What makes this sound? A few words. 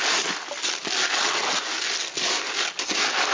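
pellets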